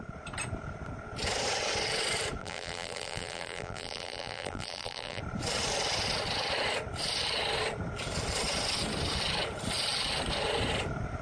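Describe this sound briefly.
Wood lathe spinning a wooden spindle while a hand-held turning chisel cuts into it: a continuous scraping hiss over a steady tone.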